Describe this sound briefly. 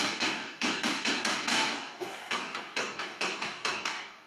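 Drumsticks beating on the steps of a stepped ziggurat platform.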